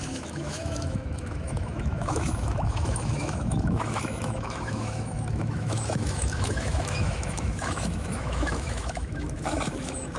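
Motorboat underway, its engine running with a steady low drone over the rush of water, with a louder knock about four seconds in.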